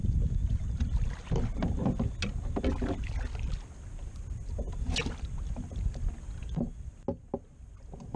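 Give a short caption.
Wind buffeting the microphone over water sloshing against a kayak hull, broken by several sharp knocks and splashes as a little tunny is gaffed alongside.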